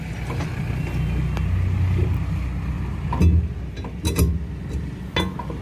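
Metal knocks from the steel cover of a Cat grader's hydraulic tank being set down over the filter element: one sharp clank about three seconds in, a pair about a second later, and one more near the end. A steady low engine rumble runs underneath.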